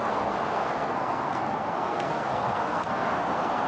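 Steady, even rush of multi-lane freeway traffic heard from an overpass above it: tyres and engines of many cars blending into one continuous noise.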